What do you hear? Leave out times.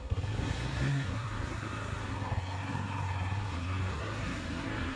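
Honda XRE 300 motorcycle's single-cylinder engine heard from on board, revving up and dropping back several times as it shifts through the gears.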